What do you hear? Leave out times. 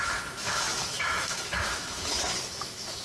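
Irregular knocks, cracks and rustling from someone up in a tree fitting a wooden swarm trap among the branches.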